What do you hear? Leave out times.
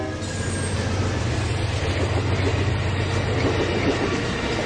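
Amtrak EMD F40PH diesel locomotive running with a deep, steady rumble.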